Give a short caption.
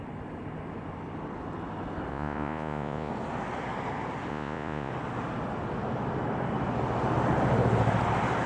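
Jet airliner engine noise.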